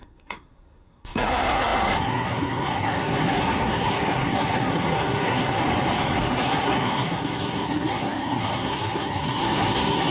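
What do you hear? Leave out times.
A few light clinks of metal bars in a ceramic crucible.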